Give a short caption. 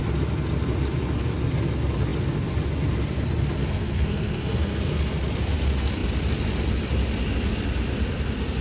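Automatic car wash running, heard from inside the car's cabin: a steady, loud rumble and hiss of the wash machinery and water on the car.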